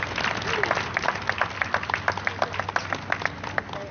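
An audience applauding: faint, scattered hand claps that thin out and stop near the end.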